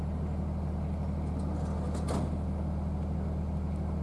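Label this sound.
machine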